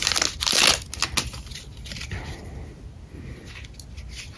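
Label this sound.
foil wrapper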